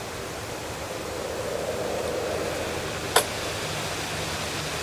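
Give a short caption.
Steady, even hiss of outdoor background noise, broken by a few short sharp clicks.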